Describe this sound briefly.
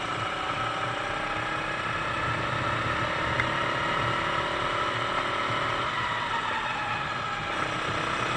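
A Sodi kart's 390cc four-stroke single-cylinder engine, heard onboard at racing speed.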